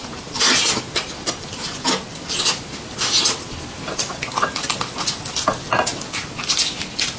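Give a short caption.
Close-up eating sounds of a man gnawing roast chicken off the bone: frequent irregular lip smacks and chewing clicks, with a few louder smacks.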